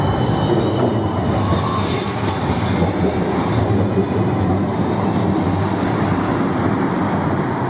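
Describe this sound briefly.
Siemens Combino Plus low-floor trams running on street track: a steady rumble of wheels on rail.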